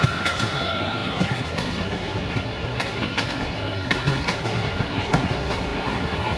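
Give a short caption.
A Romanian 060-EA1 class electric locomotive moves through the station on a shunting run, drawing closer. Its wheels click and clack over rail joints and points above a steady low rumble, with a few brief high squeals, and the sound grows steadily louder.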